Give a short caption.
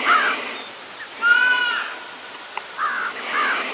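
Short, harsh animal calls repeated in quick runs of two to four.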